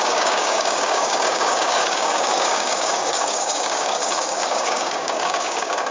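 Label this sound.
marbles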